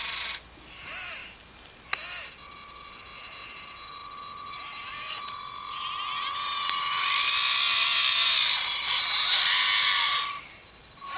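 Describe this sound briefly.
Radio-controlled scale-model Hanomag HC 260 excavator working: its small electric motors whine in bursts that rise and fall in pitch as the boom, arm and tracks move. Under them runs a steady high hum that drops out and comes back a few times.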